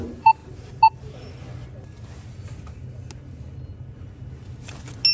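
Self-checkout terminal beeping: two short beeps about half a second apart as an item is scanned, then a single higher-pitched beep near the end, over a steady low store hum.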